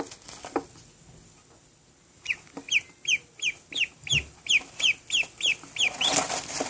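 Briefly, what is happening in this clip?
Duckling peeping.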